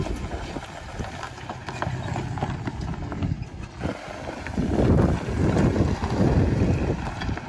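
Off-road truck crawling over a rocky trail: a low, uneven rumble of engine and tyres with a few light knocks, swelling loudest about five seconds in.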